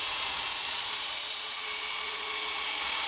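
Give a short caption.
Woodworking power tools shaping a laminated ash bow blank.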